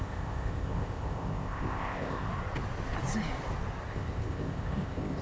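Car road noise while driving: a steady low rumble of engine and tyres.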